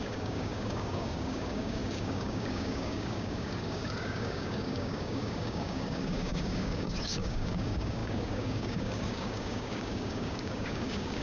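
Indoor swimming pool ambience: a steady wash of water noise and reverberant hall sound, with a brief louder disturbance, including one sharp sound, around six and a half to seven and a half seconds in.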